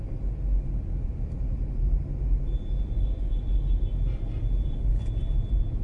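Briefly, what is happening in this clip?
Mazda 3 on the move in traffic.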